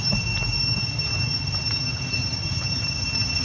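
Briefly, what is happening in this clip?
Steady high-pitched insect drone, two even tones held without a break, over a low background rumble.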